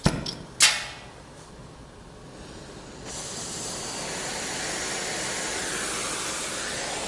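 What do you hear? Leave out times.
Oxy-acetylene torch flame hissing steadily as it heats a small spot on a warped steel tabletop to shrink the metal.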